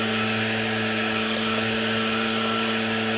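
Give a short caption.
Small petrol engine of lawn equipment running steadily at high speed.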